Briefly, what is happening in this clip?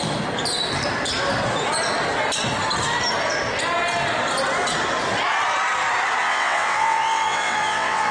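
Live high school basketball in a gym: the ball dribbling on the hardwood court, sneakers squeaking, and players and spectators shouting and chattering, all echoing in the large hall.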